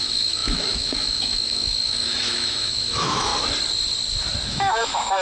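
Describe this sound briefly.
Steady, high-pitched trilling of insects in a late-summer field.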